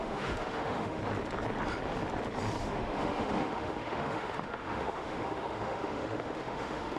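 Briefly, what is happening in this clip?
Steady rushing noise of a fat bike being ridden on a snowy trail: wind on the microphone and the rumble of the wide tyres, with a few brief clicks and rattles from the bike over bumps.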